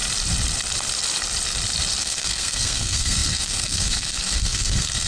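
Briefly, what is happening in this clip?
Chicken breast frying in hot oil in a non-stick Trangia sauté pan, with a steady sizzle.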